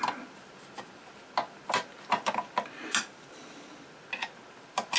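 Irregular light metallic clicks and taps, about ten, the loudest near the end, from a screwdriver and steel parts as the lifter shaft is fitted into a Singer 15-91 sewing machine's bed.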